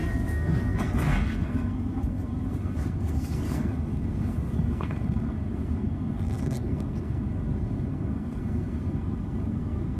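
Steady low rumble inside an electric suburban train carriage, with one loud knock about a second in. A thin high tone cuts off just before the knock.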